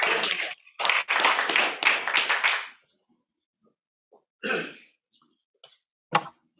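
Brief applause from a small audience, which ends about two and a half seconds in. A few scattered soft knocks and taps follow.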